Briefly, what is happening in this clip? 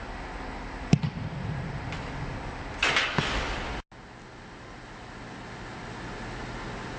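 A football kicked off a holder with one sharp thud.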